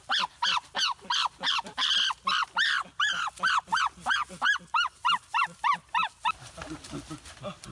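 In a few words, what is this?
animal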